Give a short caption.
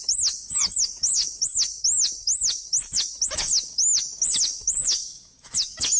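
Squirrel lure call: a forest squirrel's (tupai) chirping, played as a hunting lure.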